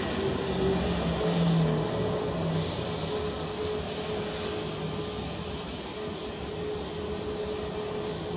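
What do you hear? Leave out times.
Airbus A320neo's CFM LEAP-1A turbofans on the landing rollout: a steady jet roar with a held whine, slowly fading as the aircraft rolls away down the runway.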